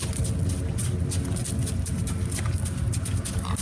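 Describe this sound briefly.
A horse walking on sand footing under a rider: soft hoofbeats and many light, irregular clicks over a steady low rumble.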